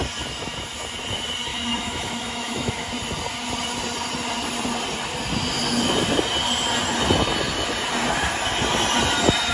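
Container wagons of a freight train rolling past at speed: a continuous wheel-on-rail rumble with irregular sharp clicks as the wheels cross rail joints, and one louder click near the end.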